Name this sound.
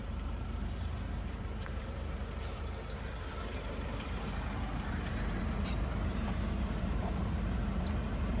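rumble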